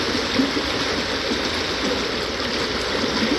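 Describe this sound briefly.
River water flowing steadily over a rocky bed, an even rushing wash with no pauses.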